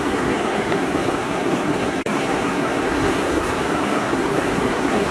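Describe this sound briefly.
A steady rushing outdoor hiss.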